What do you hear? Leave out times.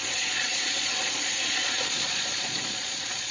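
Preserved tofu (fermented bean curd) frying with a steady sizzle in hot oil in a wok. A metal spatula stirs it and now and then scrapes or taps the pan.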